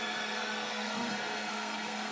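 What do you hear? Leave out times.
Snapmaker 2.0 3D printer printing, its stepper motors loud and unsilenced, giving a steady mechanical whine of several tones that bend briefly in pitch a few times as the print head changes moves. It is the noise of stepper motors run without silent stepper drivers.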